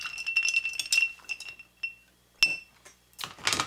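Metal bar spoon stirring ice cubes in a rocks glass, clinking quickly against the glass, which rings with a steady tone, for about two seconds. After a short pause there is one sharp clink.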